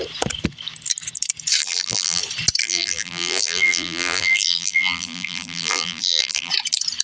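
Quick small clicks and clinks with rustling as fingers handle a small object close to the microphone, with three short high beeps around the middle.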